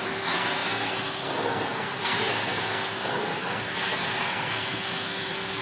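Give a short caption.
Numatic Henry HVR200A 1200 W tub vacuum cleaner running on high.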